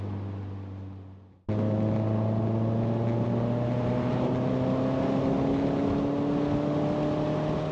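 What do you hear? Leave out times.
Mazda MX-5 NC roadster with a BBR Super 185 upgrade, its four-cylinder engine heard from on board.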